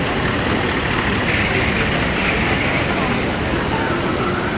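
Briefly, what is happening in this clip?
Cars of a motorcade driving slowly past, a steady traffic hum of engines and tyres.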